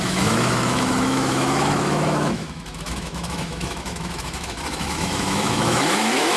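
Rock bouncer buggy's engine revving hard as it climbs a steep hill. The revs climb, drop off suddenly about two seconds in, and climb steeply again near the end.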